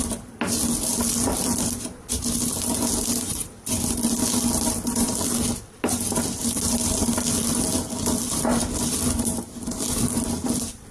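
Granite pestle crushing and grinding roasted coffee beans in a granite mortar: a continuous gritty crunching and scraping of stone on beans, broken by a few brief pauses.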